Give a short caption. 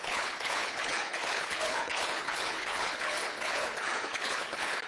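Theatre audience applauding at a curtain call.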